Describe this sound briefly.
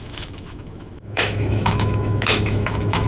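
Pieces of broken dark chocolate dropped one at a time into a glass bowl, each landing with a sharp clink that rings briefly.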